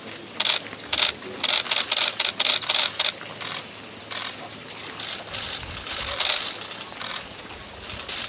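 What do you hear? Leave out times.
Camera shutters clicking in rapid bursts, several firing at once.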